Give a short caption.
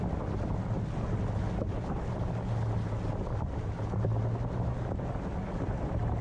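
Ford F-150 pickup driving through standing floodwater, its tyres splashing and throwing spray over a low steady engine hum, with wind buffeting the side-mounted microphone.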